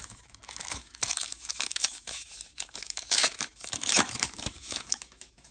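The wrapper of a baseball card pack being torn open and crinkled by hand: quick, irregular crackling rustles starting about half a second in, loudest a little past the middle.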